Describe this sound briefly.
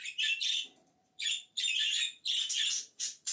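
Budgerigars giving loud, harsh chirping calls in quick bursts, about ten short calls with brief gaps between them.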